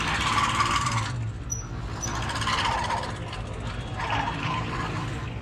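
Busy street traffic: auto-rickshaw and motorcycle engines running close by as a steady low hum, with three louder surges of noise from passing vehicles.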